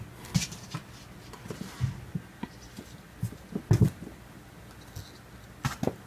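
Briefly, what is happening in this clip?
Small kittens scrambling and playing on fabric: light pattering and scratching of paws and claws, rustling cloth, and scattered sharp knocks and thumps.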